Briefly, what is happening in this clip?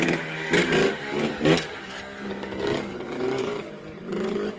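A motor vehicle's engine being revved.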